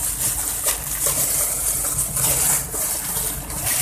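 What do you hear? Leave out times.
Thin plastic carry-out bag crinkling and rustling as it is handled, with a few light knocks of paper food boxes against the table.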